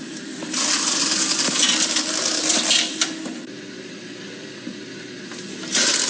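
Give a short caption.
Little David LD-19SB case sealer running, its belt drive humming steadily.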